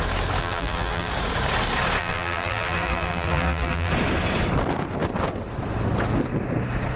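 Vehicle engine running with tyre noise on a gravel road, heard from inside the cab. The engine note rises a little around the middle and eases off, with a few knocks in the second half.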